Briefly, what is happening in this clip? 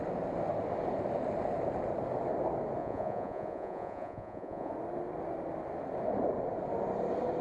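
Off-road Nissan Patrol on tractor tyres running under load as it wades through deep water, its engine droning with water splashing around the wheels.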